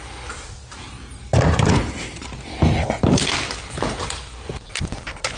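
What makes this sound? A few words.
EV charger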